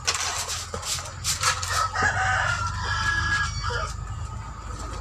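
A rooster crows once, about one and a half seconds in, after a few sharp knocks, over a steady low hum.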